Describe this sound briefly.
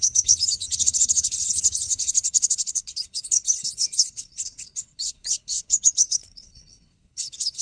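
Caged male sunbird (sogon) singing a fast, harsh, rasping twitter high in pitch, in long rapid-fire runs with only brief breaks.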